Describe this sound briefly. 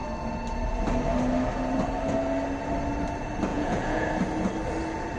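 Meitetsu electric train passing over the station crossing, its motor whine rising slowly in pitch as it gathers speed, with the wheels knocking over rail joints several times. A level-crossing alarm rings steadily throughout.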